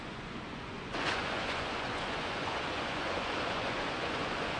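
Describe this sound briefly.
River water flowing.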